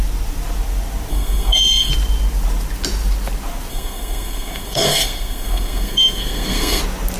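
Woodpecker iLED dental curing light beeping: a longer beep about one and a half seconds in as its 20-second curing cycle ends, then a sharp click about four and a half seconds in and a short beep a second later as the next curing cycle starts.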